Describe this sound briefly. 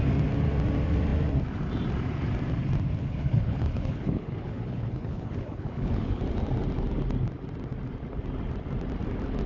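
Steady engine and road noise heard from inside a moving Tempo Traveller minibus in city traffic.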